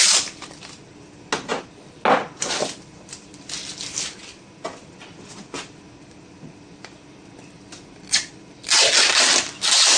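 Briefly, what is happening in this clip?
Protective backing being peeled off laser-cut parts: several tearing rips.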